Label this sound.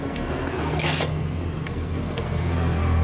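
impact wrench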